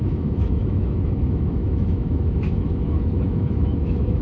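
Steady, loud low rumble of an airliner cabin in flight: engine and airflow noise with a faint steady hum above it.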